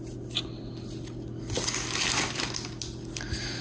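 Foil trading-card pack wrapper crinkling as it is handled, in a rustling spell of about a second and a half near the middle, after a single light click.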